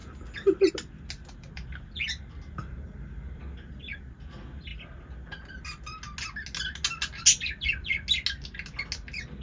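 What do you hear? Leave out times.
Pet budgies (budgerigars) chirping.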